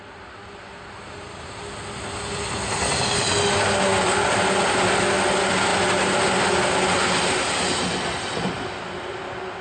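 JR West 117 series electric multiple unit passing through the station at speed without stopping: the noise of wheels on rail builds for about four seconds, is loudest for about four seconds as the cars go by, then fades.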